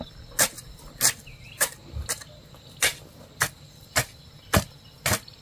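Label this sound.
hoe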